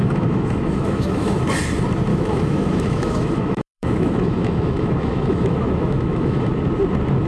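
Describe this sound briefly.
Passenger ferry's engines running at cruising speed: a steady low drone with a faint thin whine above it, under the rush of wind and water past the boat.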